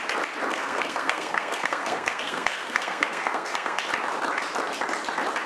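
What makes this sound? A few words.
audience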